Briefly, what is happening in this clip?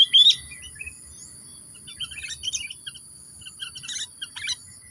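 Small songbird, a decoy (pikat) bird perched in tree branches, calling busily.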